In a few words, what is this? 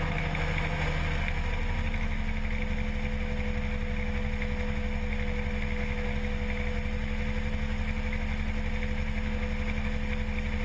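aircraft engine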